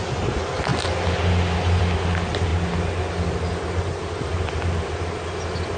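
A steady low hum, with a few faint clicks about half a second in and again near the middle.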